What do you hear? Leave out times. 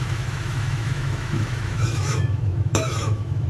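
Pasta in sauce sizzling in a metal pan on a gas stove, a steady hiss.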